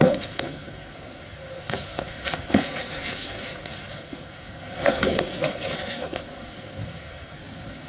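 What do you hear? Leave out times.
Clear plastic box rustling and crinkling as hands turn and grip it, in irregular bursts with quieter gaps and a few sharp clicks and crackles of the stiff plastic.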